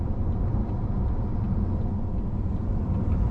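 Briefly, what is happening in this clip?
Steady engine and road rumble inside the cabin of a supercharged Chevy SS V8 sedan cruising at a constant pace.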